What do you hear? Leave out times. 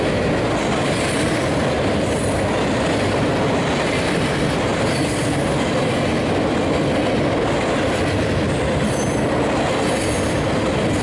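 Double-stack container train passing at close range: a steady, loud rolling noise of its cars' wheels on the rails.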